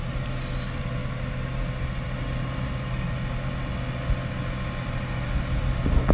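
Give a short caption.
John Deere 8295R tractor's six-cylinder diesel running steadily under load, pulling a peanut inverter through dry, hard ground.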